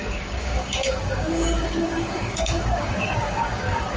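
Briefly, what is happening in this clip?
Computer mouse button clicking.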